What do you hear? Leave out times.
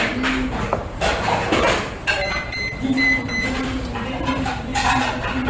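Kitchen clatter: a chef's knife and utensils knocking and scraping on a cutting board in irregular taps.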